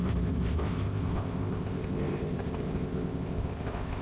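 Subaru Legacy's engine running steadily as the car drives, a low drone. About three and a half seconds in it gives way to a rougher, noisier rumble.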